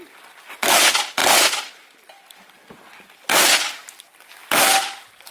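Four shotgun shots fired on a practical-shooting course: two in quick succession about a second in, then single shots about two seconds and a second and a quarter apart, each with a short echoing tail.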